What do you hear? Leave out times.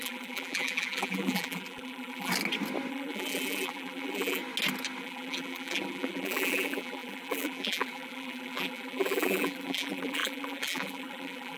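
Small wooden pieces being handled, fitted together and set down on a desk, making scattered light clicks and taps over a steady background hum.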